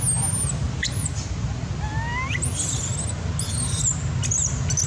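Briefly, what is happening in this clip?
Young long-tailed macaque crying: repeated very high, thin squeals that sweep up and down, coming in clusters, over a steady low rumble. These are the begging cries of an overage infant trying to nurse from a mother who has no milk.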